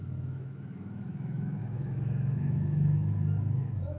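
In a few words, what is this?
motor vehicle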